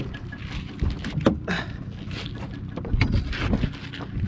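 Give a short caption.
Small fishing boat's engine running at slow trolling speed, a steady low rumble mixed with water and wind noise. Several sharp knocks.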